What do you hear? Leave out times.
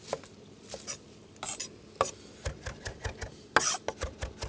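Chef's knife mincing fresh parsley on a wooden cutting board.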